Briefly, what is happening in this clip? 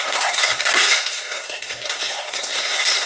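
Crinkling and crackling of the plastic inner wrapper of an Oreo cookie package as it is pulled open by hand, in quick, irregular bursts.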